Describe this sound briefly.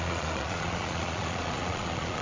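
Zoomlion 100E rice combine harvester's engine running steadily with a strong low hum as the machine moves on its tracks and begins cutting into standing rice.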